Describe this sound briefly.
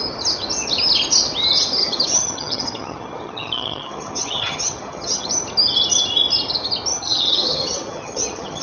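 Many small songbirds chirping and singing at once, with dense overlapping short high calls and trills.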